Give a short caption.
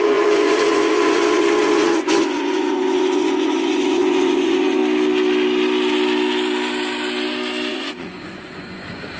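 Union Pacific 844's steam whistle, a 4-8-4 Northern's chime whistle, blown in long held blasts.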